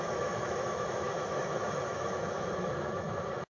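Butane burner of a knockoff Jetboil-style stove running with a steady hiss as it heats water; the sound cuts off abruptly just before the end.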